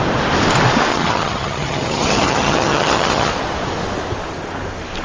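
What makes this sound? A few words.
surf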